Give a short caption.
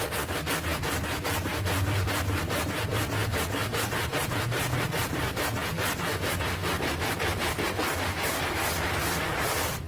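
Stiff-bristled hand brush scrubbing a wet, soapy rug in rapid back-and-forth strokes, the bristles rasping through the foamy pile.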